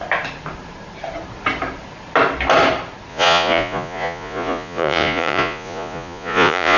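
Hard plastic clacks and knocks as the removable accessory tray of an Elna HD-1000 sewing machine is slid back onto the free arm and pressed into place, a handful of sharp, uneven clicks with quiet handling between; the machine's motor is not running.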